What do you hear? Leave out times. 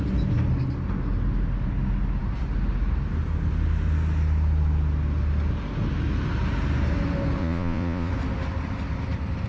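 Highway traffic passing: tractor-trailers and cars going by one after another, the engine rumble and tyre noise of each swelling and fading as it passes.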